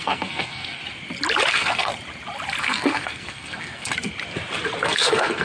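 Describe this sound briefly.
Wet fishing net hauled by hand over a small boat's gunwale.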